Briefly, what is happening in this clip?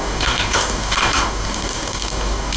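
Computer keyboard typing in a few short runs of keystrokes with pauses between, over a steady low hum.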